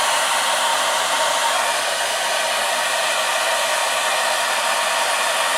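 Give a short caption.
Handheld hair dryer running steadily, with a slight change in its sound a couple of times.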